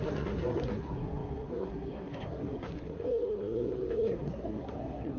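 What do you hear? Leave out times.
Irisbus Crossway bus idling at a standstill.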